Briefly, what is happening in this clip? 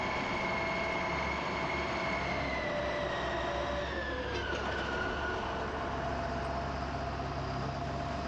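Tractor-driven Gehl 100 grinder-mixer running with a steady hum.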